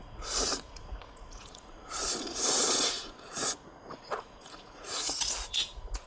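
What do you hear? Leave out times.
A person slurping up mouthfuls of very spicy instant noodles, with repeated sharp, hissing breaths sucked and blown through the mouth against the chili burn.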